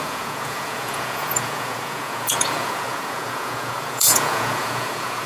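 Two sharp clicks at a computer, about a second and a half apart, the second louder, over a faint steady low hum.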